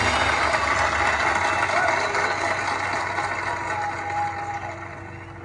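Background hubbub with indistinct voices, fading out steadily to the end.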